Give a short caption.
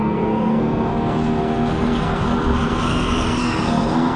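Electric go-kart running at speed, heard from onboard: its motor whine rises and falls with speed through the corners, with short tyre squeals as the kart slides.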